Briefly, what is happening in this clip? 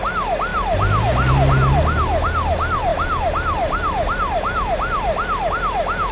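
Police car siren in a fast wail.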